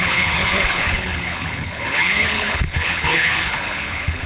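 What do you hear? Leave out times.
Motocross bike engine recorded from an on-board camera, revving up and down through the gears while racing.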